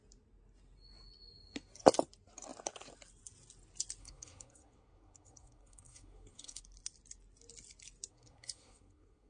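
Handling noise of metal jhumka earrings being picked up and moved on a cloth: scattered small clicks, rustles and light clinks, with one sharp knock about two seconds in.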